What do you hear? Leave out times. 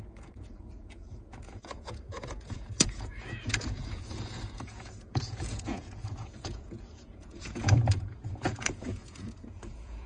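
Hands working on a two-stroke engine top end: scattered clicks, taps and light metallic and plastic rattles as wiring connectors and parts around the injector rail and spark plug hole are handled.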